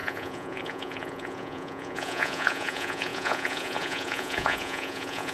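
Chicken pieces deep-frying in hot oil in a small stainless steel pot: a steady sizzle with dense crackling, turning louder and brighter about a third of the way in as the pieces are turned with chopsticks.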